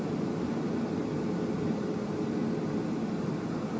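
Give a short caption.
Cabin noise inside a Boeing 757-232 taxiing after landing, heard from a seat over the wing: the Pratt & Whitney PW2037 engines running at idle with airflow and air-conditioning hiss, as a steady hum with a low drone through it.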